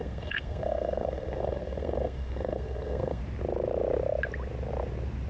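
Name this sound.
frog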